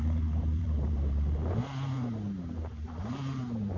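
VW Kombi van's engine revving under load as the van churns through soft sand with its wheels spinning: a steady note at first, then two swells that rise and fall in pitch. The owner blames its bogging in sand on oil from a leaking rear main seal getting onto the clutch.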